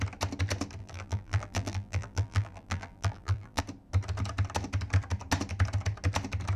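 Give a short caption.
Fast typing on a KPT KPT-84 keyboard with very clicky KPT blue switches and thin double-shot ABS keycaps.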